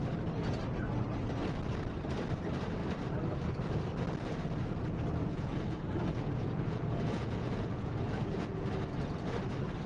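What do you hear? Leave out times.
Zonda YCK6128HC city bus on the move, its Cummins ISB diesel engine running steadily under a constant, even vehicle noise.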